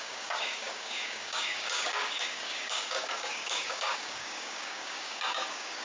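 Irregular sharp clicks as a portable single-burner gas stove is turned on and lit with a spark gas lighter, then a knock near the end as a non-stick kadai is set down on the burner.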